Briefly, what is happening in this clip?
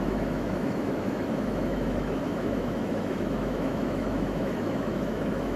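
Steady rushing hum of aquarium equipment, air pumps and filters, running without a break.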